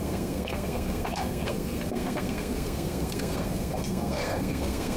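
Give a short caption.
A person biting into and chewing a miso katsu sandwich, a breaded pork cutlet with shredded cabbage in a soft bun. Faint, irregular crunches and small mouth clicks.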